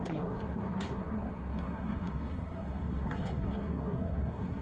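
A few short knocks and clicks from items being handled at a kitchen wall cupboard, over a steady low hum.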